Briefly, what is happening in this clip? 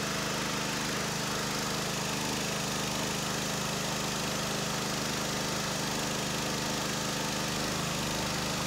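A homemade chainsaw mill's engine running steadily under load as its full-chisel chain rips lengthwise through a poplar cant. The engine note is loud and even over the hiss of the cut, with no change.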